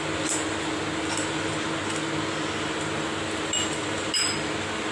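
Two light clinks of a steel mesh strainer against a drinking glass, a little over half a second apart near the end, each ringing briefly, over a faint steady hum.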